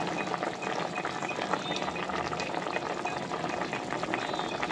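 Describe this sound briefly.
Pork sinigang broth with taro boiling in a pot: a steady, faint bubbling with occasional small pops.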